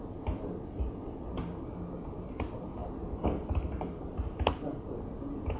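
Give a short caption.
Typing on a laptop keyboard: quiet, irregular key clicks with a few louder taps, over a steady low room hum.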